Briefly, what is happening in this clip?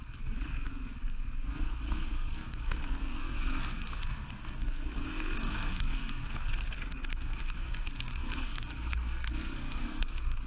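Off-road rally motorcycle engine running continuously, revving up and down. Under it there is a steady low rumble and many short clicks and clatters.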